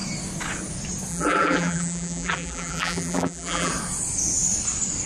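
Footsteps on a dirt-and-stone path, a few irregular steps with one sharp click about three seconds in, over a steady high chirring of insects.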